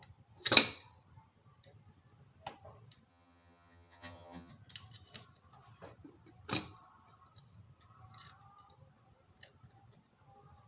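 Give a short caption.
Metal pressure cooker being closed.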